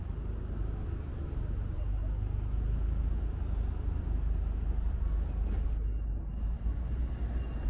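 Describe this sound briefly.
City street traffic.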